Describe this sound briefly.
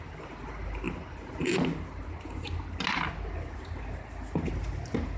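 Cardboard phone box being handled by hand: scattered light knocks and rustles as it is turned and moved.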